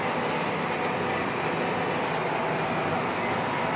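Massey Ferguson 7626 tractor's six-cylinder diesel engine running steadily under load while pulling a disc harrow, heard from inside the cab.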